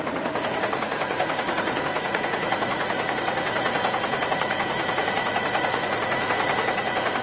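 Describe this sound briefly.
Bell UH-1 Huey helicopter heard from inside its cabin: a steady, rapid beat of the rotor blades over the turbine's constant whine.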